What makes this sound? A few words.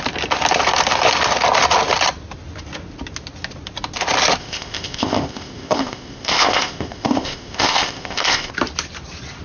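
cookie wrapper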